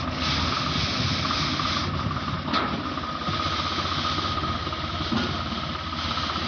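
Tractor engine running steadily with a tractor-mounted hydraulic road broom, a steady high whine and a hiss over the engine's low hum. A brief click about three seconds in.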